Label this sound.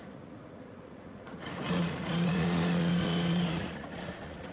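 sewing machine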